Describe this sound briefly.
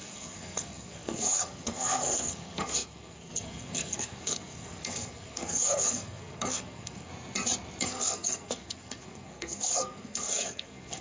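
Wooden spatula stirring and scraping a frying onion and spice masala around a kadai, in irregular strokes against the pan over a steady sizzle of hot oil.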